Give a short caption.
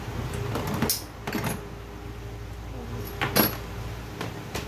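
Metal clinks and a handful of sharp knocks as a chainsaw's removed cylinder and engine parts are handled and tapped on a workbench, over a steady low hum.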